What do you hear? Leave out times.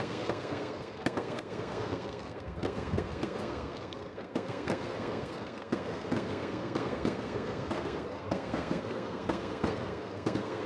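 Fireworks display: a dense, continuous barrage of crackling and popping shell bursts.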